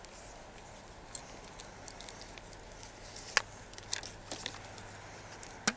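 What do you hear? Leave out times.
Scattered light clicks, taps and scrapes of a feeder rod being handled: the plastic protective cap pulled off the rod tip and the line drawn through the guides.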